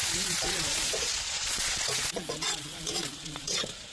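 Sliced onions and green chilli sizzling as they fry in a metal kadai, stirred with a flat metal spatula that scrapes against the pan. The sizzle is steady at first, then drops about two seconds in, and a few sharp scrapes of the spatula stand out.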